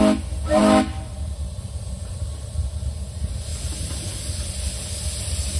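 Steam locomotive whistle on a miniature steam railroad sounding two short toots in quick succession, over a steady low rumble. A steady hiss builds in the second half.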